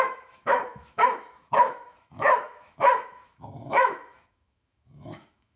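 Chihuahua barking at a bigger dog that is coming up to its bed: a run of about eight quick barks, nearly two a second, the last one fainter.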